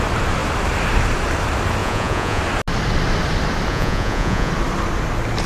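Wind buffeting the microphone over the wash of surf on a sandy beach, a steady noise with a gusty low rumble. The sound cuts out for a split second about halfway through.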